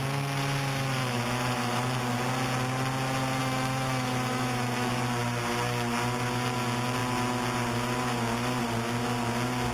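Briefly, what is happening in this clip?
An octocopter's eight electric motors and propellers humming steadily, heard close up over a rushing hiss.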